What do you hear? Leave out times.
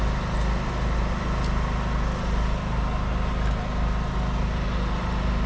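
A motor running at a steady speed, a low even drone that does not change, over constant background hiss.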